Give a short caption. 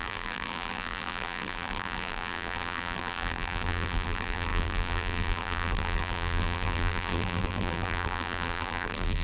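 Mountain bike being ridden on a desert trail.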